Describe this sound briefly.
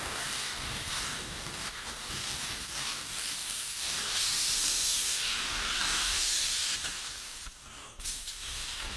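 Vocal mouth imitation of a fighter jet flying past.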